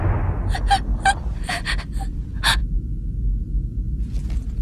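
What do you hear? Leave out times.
Panting and gasping breaths from an anime character, short breaths coming unevenly one after another over a low steady rumble.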